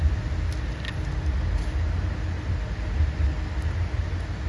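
A steady low rumble with a few faint ticks.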